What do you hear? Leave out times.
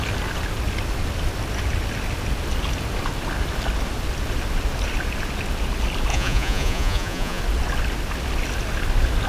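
Kayak paddle dipping and splashing in the water, with small waves lapping at the hull, over a steady low rumble.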